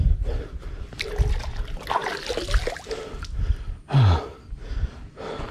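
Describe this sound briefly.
A man panting hard, out of breath from a steep uphill climb.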